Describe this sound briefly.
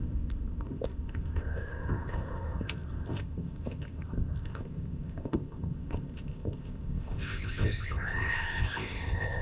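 A bass boat sits on open water with a steady low hum and water lapping at the hull.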